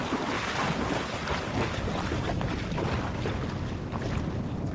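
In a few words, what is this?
wading splashes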